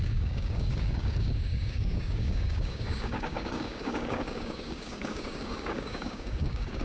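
Wind buffeting the microphone of a mountain bike ridden over rough singletrack, with the tyres and bike clattering over the ground. For a few seconds around the middle the wind eases and the rattling comes through more clearly, before the wind rises again near the end.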